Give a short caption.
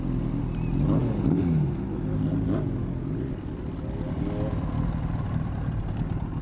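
Classic Japanese motorcycles, a Kawasaki and a Honda CBR, riding past one after another, their engines revving up and easing off several times as they pull away.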